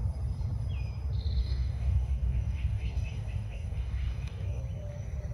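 A steady low outdoor rumble, with a small bird trilling a quick run of chirps, about five a second, in the middle. Near the end the faint whine of the E-flite A-10's electric ducted fans comes back from a distance.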